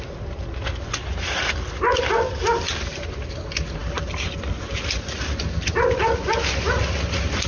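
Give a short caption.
A small dog yapping in short runs of two to four high barks, several times over. Between them come sharp clicks from hand pruning shears snipping branches.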